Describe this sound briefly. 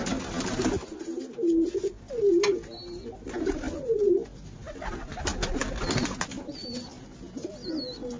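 Royal Teddy pigeons cooing continuously in low, rolling coos.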